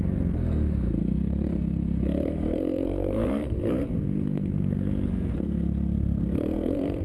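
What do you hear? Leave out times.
Kawasaki KX250F four-stroke single-cylinder motocross engine heard from the rider's helmet, revving hard and backing off over and over as the bike accelerates, shifts and slows along the dirt track, its pitch climbing and dropping many times.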